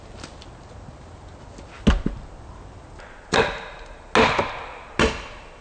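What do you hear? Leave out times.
Axe chopping into a wooden log. First come a few separate heavy chops and knocks.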